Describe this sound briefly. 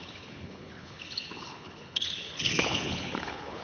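Tennis ball struck by rackets in a serve and rally on an indoor hard court.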